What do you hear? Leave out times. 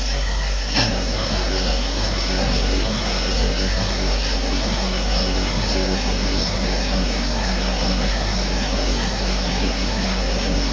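Big Ford tractor's diesel engine on a cold start, heard from inside the cab.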